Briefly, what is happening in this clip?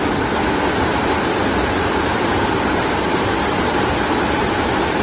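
Nyahururu Falls, a tall plunge waterfall, heard from near its base: a steady, loud roar of falling water with no breaks.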